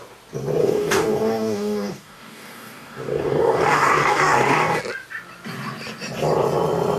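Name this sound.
dog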